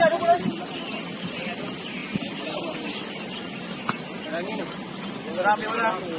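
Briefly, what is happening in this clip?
Crickets chirping steadily in a continuous, evenly pulsed high trill.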